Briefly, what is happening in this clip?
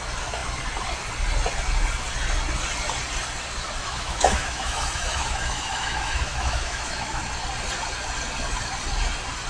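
Low, steady room tone.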